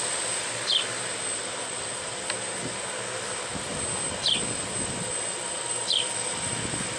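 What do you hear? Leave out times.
Hughes OH-6A (MD369A) helicopter's Allison 250 turboshaft running at ground idle, with slowly turning rotors.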